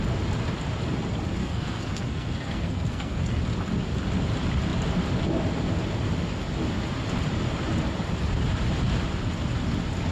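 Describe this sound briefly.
Thunderstorm: a steady heavy downpour of rain with nonstop rolling thunder underneath.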